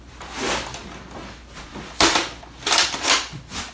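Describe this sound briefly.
Plastic toy blaster being handled and lifted out of its cardboard box packaging: irregular clicks, knocks and rustling.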